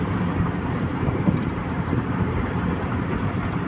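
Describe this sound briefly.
A car's engine running at a steady cruise, with tyre and road noise, heard from inside the cabin while driving. Now and then there is a light knock as the vehicle goes over bumps.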